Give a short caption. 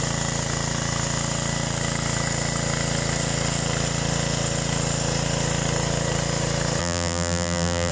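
Small petrol engine of a mini garden tiller running steadily under load as its tines dig through dry soil.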